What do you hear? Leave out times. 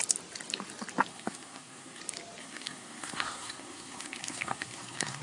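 A small dog chewing food.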